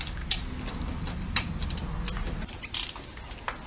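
Scattered light clicks and ticks of a socket ratchet and metal tools working the 10 mm bolts on an engine's valve cover, irregularly spaced.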